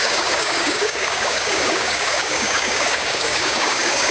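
Floodwater running steadily, a constant even rush of flowing water.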